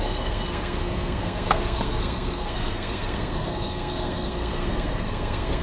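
Steady mechanical hum and rumble of a petrol station fuel dispenser pumping petrol into a motorcycle's tank, with a single click about one and a half seconds in.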